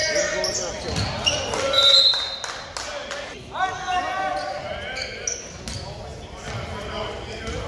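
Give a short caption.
Basketball game in a gym: a basketball bouncing on the hardwood floor amid indistinct voices of players and spectators, echoing in the large hall.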